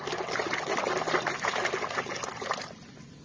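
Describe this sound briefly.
Muddy water sloshing and splashing in a basin as a toy is swished and rubbed clean by hand.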